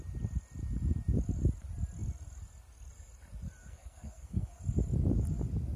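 Wind buffeting the phone's microphone in uneven gusts, a low rumble that swells and fades, loudest about a second in and again near the end.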